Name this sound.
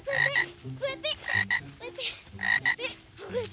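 frog croak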